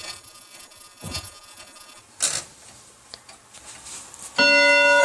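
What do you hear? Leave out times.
Kienzle pendulum wall clock ticking faintly, with a couple of clicks as its minute hand is turned to twelve.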